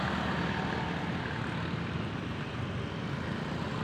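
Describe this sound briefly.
Street traffic of motorbikes and scooters passing by, a steady engine and road noise with no single standout event.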